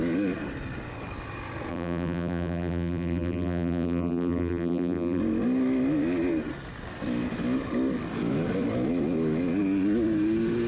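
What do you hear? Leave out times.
Off-road dirt bike engine racing through a trail, revving up and dropping back again and again as the throttle is worked and gears change.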